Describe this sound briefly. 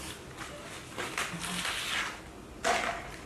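Scuffling and rustling from a baby monkey scrambling around a plastic bowl on a foam floor mat.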